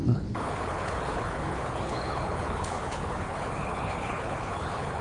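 Woodland ambience: a steady background hiss with a few faint, short bird chirps.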